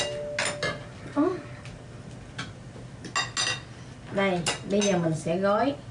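Chopsticks and tableware clinking against plates and bowls at a meal: about six sharp, short clinks spread out, with a person's voice near the end.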